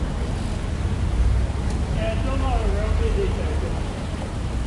Ambient atmosphere, on a sunny afternoon in Auckland City.